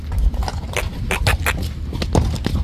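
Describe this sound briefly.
Hooves of several Friesian horses walking on a concrete yard: irregular clip-clop steps.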